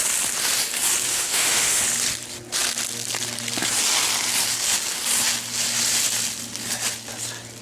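Dry leaves and twigs crunching and rustling underfoot on a forest floor: a run of uneven crunching footsteps.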